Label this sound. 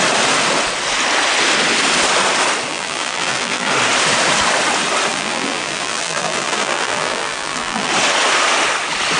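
waves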